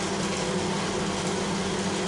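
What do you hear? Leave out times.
Bicycle tyre spinning on indoor rollers under pedalling at 150 watts.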